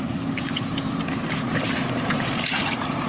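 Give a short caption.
Hands sloshing and splashing in shallow muddy water among wet rice straw.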